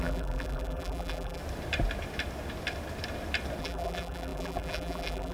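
Underwater ambience on the diver's camera: a steady low rumble of water with irregular sharp clicks and crackles scattered through it, most of them in the middle few seconds.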